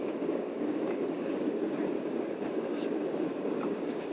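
Steady cabin noise of a jet airliner climbing after takeoff: engine and airflow noise heard from inside the cabin as an even, low rush.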